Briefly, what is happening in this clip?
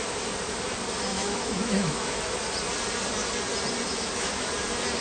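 A mass of honeybees buzzing steadily.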